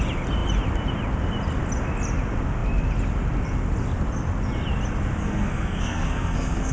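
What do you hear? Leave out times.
Small birds chirping again and again over a steady low rumble.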